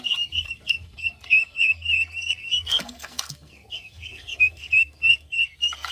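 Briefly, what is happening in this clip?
Several ducklings peeping continuously, a dense chorus of quick high peeps.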